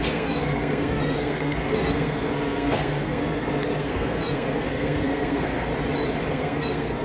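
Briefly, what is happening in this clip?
Mitsubishi MSZ-GE5618S-W room air conditioner running with a steady hum.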